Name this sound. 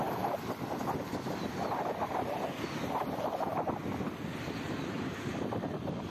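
wind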